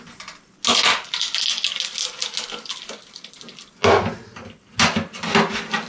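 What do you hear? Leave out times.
A hand screwdriver working at the sheet-metal collector box of a furnace heat exchanger: irregular scraping and clicking of metal on metal, broken by a few sharper knocks.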